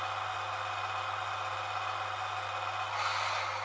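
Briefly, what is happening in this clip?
Sound decoder of a Roco H0 model of an ÖBB 1044 electric locomotive playing the standing locomotive's sounds through the model's small speaker: a steady hum and whir.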